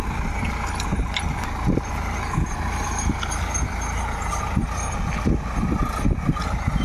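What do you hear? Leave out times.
Sonalika tractor's diesel engine running steadily under load as it pulls a tine cultivator through dry soil.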